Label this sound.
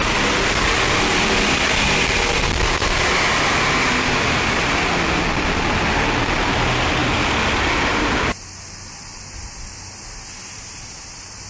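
crow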